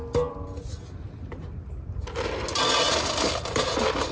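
A stainless steel rabbit food bowl knocked at the start, ringing briefly, then from about halfway dry feed pellets rattling and hissing into the metal bowl as the rabbit is fed.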